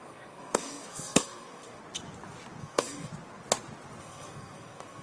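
Tennis ball being hit by racket strings and bouncing on the hard court during a rally: sharp pops in two pairs, the loudest about one and a half seconds in, the second pair about three seconds in.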